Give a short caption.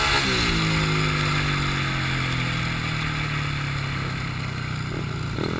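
Speedway motorcycle's single-cylinder engine at hard throttle.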